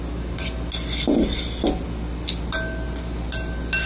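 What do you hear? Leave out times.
A metal spoon clinking and scraping against a ceramic plate in irregular taps as butter and grated cheese are stirred together in it.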